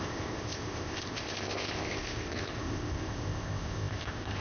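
Light, scattered clicks and crinkles of a plastic fish shipping bag being handled and pushed down in a tub of water, over a steady low hum.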